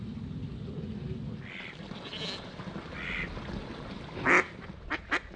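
Ducks quacking on a pond: a few soft calls, one loud quack about four and a half seconds in, then a quick run of quacks near the end.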